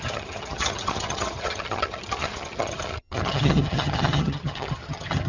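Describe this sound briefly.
A bicycle rattling as it is ridden over a rough gravel road, with wind rumbling on the microphone.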